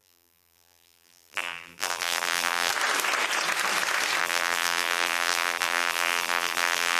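Audience applause starting suddenly about one and a half seconds in after a faint lull, then continuing as dense, steady clapping.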